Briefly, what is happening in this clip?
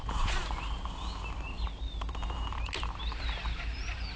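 Many small birds chirping steadily over a low rumble.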